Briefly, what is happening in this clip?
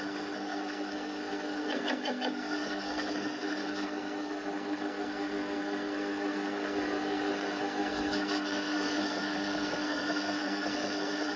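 Small metal lathe running, its tool taking a light cut around the outer diameter of a spinning metal disc, with a steady hum and a fine regular knocking. The knock is an interrupted cut: the cutter striking the one flat spot left on the disc each turn.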